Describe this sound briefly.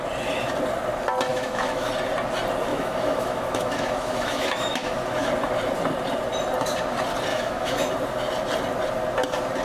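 Spoon stirring and scraping mutton with fried-onion masala as it cooks in a large pot, with frequent small clinks of metal on metal over a steady sizzle.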